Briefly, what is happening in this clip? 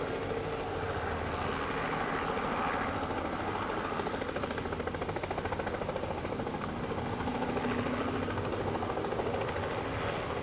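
Robinson R44 II helicopter running with its rotor turning: a steady drone from its Lycoming six-cylinder piston engine and rotor.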